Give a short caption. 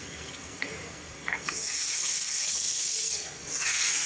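Water being poured through a plastic funnel into a cleaning machine's tank, over a low steady hum.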